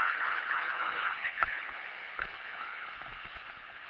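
Radio-controlled speed boat's motor running, fading steadily as the boat draws away across the water. A single sharp click about one and a half seconds in.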